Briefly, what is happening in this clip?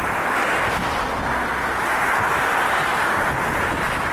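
Wind buffeting the camera microphone: a steady rushing noise with uneven low rumbling underneath.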